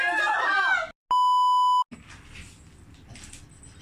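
An edited-in censor bleep: a single loud, steady 1 kHz beep lasting under a second, dropped in after a moment of dead silence, cutting off laughing chatter.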